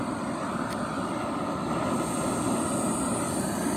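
BRS titanium gas canister stove burning under a pot of water: the steady hissing rush of the gas flame. It grows a little louder about halfway through.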